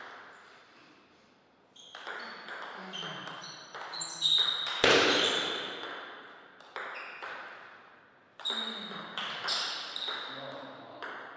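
Table tennis rally: the ball clicking sharply off bats and table again and again, each hit ringing briefly and echoing in a large hall, with the loudest hits about four and a half seconds in and another loud group about eight and a half seconds in.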